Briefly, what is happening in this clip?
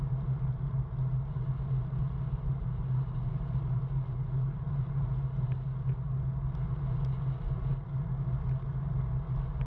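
Wind buffeting a handlebar-mounted camera's microphone on a road bike descending at speed, mixed with tyre noise on asphalt: a loud, steady, low rushing.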